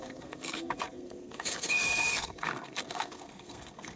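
Perforated metal strapping band being handled around a bundle of insulated PEX pipes: scattered metallic clicks and rattles, with one louder scraping rush lasting about half a second around two seconds in.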